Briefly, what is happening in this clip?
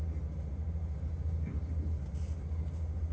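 Steady low rumble and engine hum inside the carriage of an Irish Rail Class 22000 diesel multiple unit pulling away from a station, with a few faint clicks from the wheels and track.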